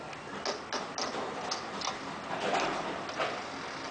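A handful of sharp clicks and knocks, five in the first two seconds and less sharp ones later, over a faint steady room background, with some rustling near the end.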